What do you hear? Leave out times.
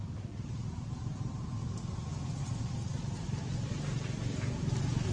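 A motor vehicle's engine and road noise drawing near and passing.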